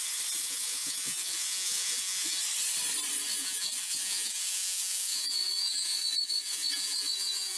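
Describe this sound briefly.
Angle grinder running, its disc grinding on the steel tube roof frame: a steady high hiss of the disc on metal over the motor's whine.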